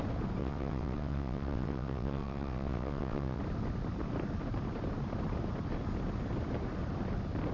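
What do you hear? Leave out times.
Steady, loud rush of wind buffeting the microphone of a camera mounted on a hang glider's wing in flight.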